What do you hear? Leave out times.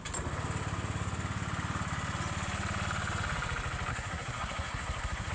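Honda Vario 125's single-cylinder scooter engine, a few clicks.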